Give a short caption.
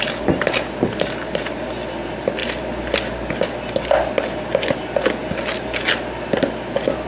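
Brownie batter being scraped out of a mixing bowl into a glass baking dish.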